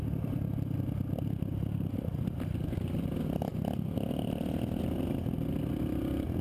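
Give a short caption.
Dirt bike engine running and revving as the bike is ridden along a trail, heard from a helmet-mounted camera.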